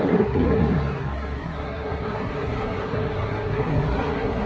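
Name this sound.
engine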